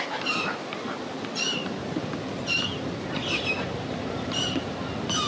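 Black-headed gulls calling: short calls repeated about once a second, over a steady background noise.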